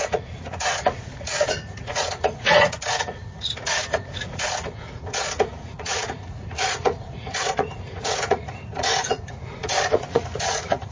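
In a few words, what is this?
ratchet wrench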